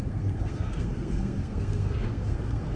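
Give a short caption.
City street ambience: a steady low traffic rumble with scattered murmured voices of passersby.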